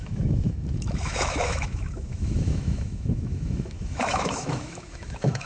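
A hooked pike splashing at the water's surface right beside a boat, two splashes about three seconds apart, over a low steady rumble.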